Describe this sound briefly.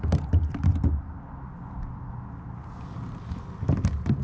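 Rapid taps, clicks and dull knocks of fishing gear being handled against a plastic kayak, in two bursts.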